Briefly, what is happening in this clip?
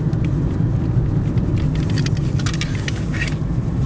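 A moving car's road and engine noise: a steady low rumble, with a few faint rattles.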